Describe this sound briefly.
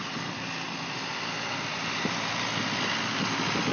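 Farm tractors' diesel engines running as the tractors drive past one after another.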